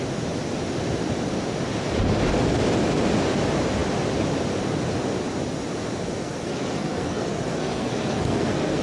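Wind on the microphone over the steady wash of sea surf, swelling suddenly and loudest about two seconds in, then easing off.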